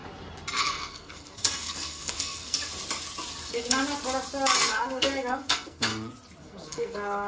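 Peanuts being stirred and roasted in a little oil with a steel spatula in a stainless steel pan: scraping and clattering of the metal and the nuts, with a light sizzle. A brief pitched sound comes partway through, and a steady tone near the end.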